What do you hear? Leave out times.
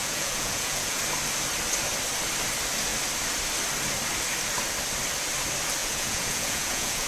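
Heavy downpour falling steadily: an even rain hiss.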